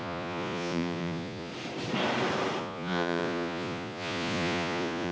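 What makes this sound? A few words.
breathing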